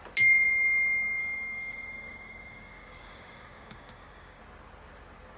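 A single high, bell-like ding that starts suddenly under half a second in and rings out, fading away over about two seconds. Two faint quick clicks follow a few seconds later.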